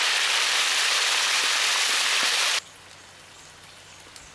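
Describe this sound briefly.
Tarantulas, with garlic, chilli and spring onion, deep-frying in a wok of hot oil.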